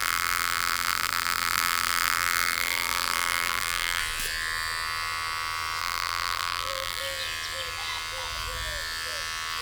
Chapel Fields, Helperthorpe, Malton, UK - lockdown ... backyard haircut ...